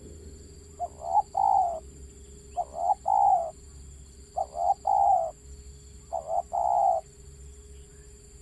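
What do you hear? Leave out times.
Spotted dove (tekukur) cooing.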